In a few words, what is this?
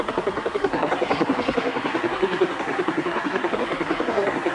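helicopter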